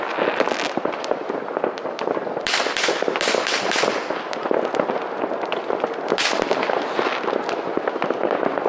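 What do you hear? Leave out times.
New Year's Eve fireworks: a dense, unbroken barrage of bangs and crackling firecrackers going off all around.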